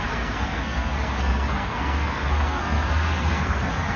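Steady city street traffic noise with a low rumble underneath.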